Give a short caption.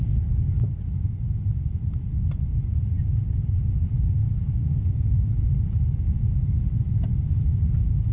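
Steady low rumble of cabin noise inside a Boeing 777 airliner on its descent, engine and airflow noise heard from a passenger seat.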